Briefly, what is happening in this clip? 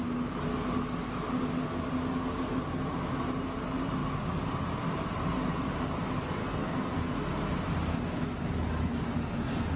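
Alstom NS-93 rubber-tyred metro train running, heard from inside the car: a loud steady rumble with the traction motors' whine sliding up in pitch.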